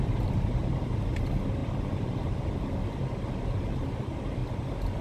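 Steady road and tyre rumble inside the cabin of a Mitsubishi Outlander PHEV at about 90 km/h, running on electric power with the petrol engine off, while the lightest regenerative-braking setting (B1) slows it.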